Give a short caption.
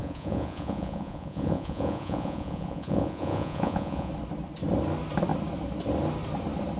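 Audi RSQ8's twin-turbo 4.0 V8 through its stock exhaust and stock downpipes, which still carry the petrol particulate filters and catalytic converters: idling steadily.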